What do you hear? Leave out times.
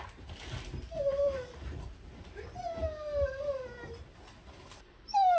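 A dog whining.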